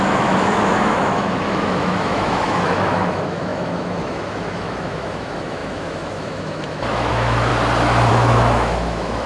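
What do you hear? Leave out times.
Cars passing one after another on a wet motorway, tyres hissing on the water, each pass swelling up and fading away, with a few sharp clicks in between.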